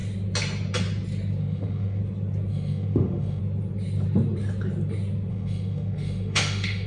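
A steady low hum throughout, with two light knocks of dishes and cutlery on the table a second or so apart near the middle, and a few brief soft rustles.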